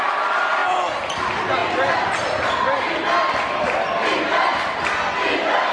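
Basketball being dribbled on a hardwood gym floor under the steady noise of a crowd talking and shouting.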